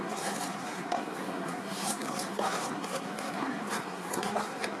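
Scattered light clinks and scrapes of the metal oil pan of a Juki sewing machine being wiped clean by hand, over a faint steady hum.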